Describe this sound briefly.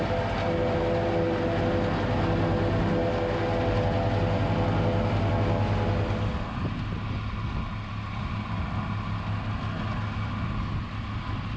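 Tractor engine and harvesting machinery running steadily.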